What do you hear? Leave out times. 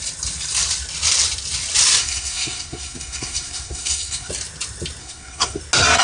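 Clear plastic bag crinkling and rustling as cheese slices are pulled out of it, with scattered small clicks.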